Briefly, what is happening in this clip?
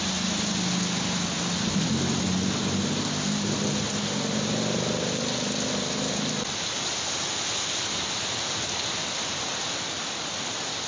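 Heavy rain falling steadily on a flooded street.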